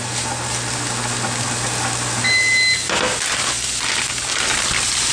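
Microwave oven running with a steady hum, then a single beep about two seconds in as the hum stops. A loud clack follows, then several lighter clicks and knocks.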